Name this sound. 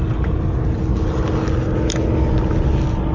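airplane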